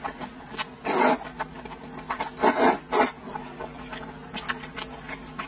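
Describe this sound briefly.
Close-miked eating sounds: wet chewing clicks and mouth smacks throughout.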